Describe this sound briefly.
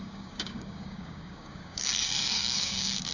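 Boat motor idling with a steady low hum.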